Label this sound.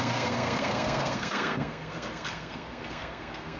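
bandsaw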